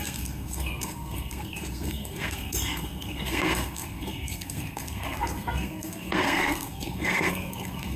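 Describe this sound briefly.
A metal fork mashing very ripe bananas in a glass bowl: soft squelching with many small clicks and scrapes against the glass, and a few louder knocks. Chickens cluck in the background.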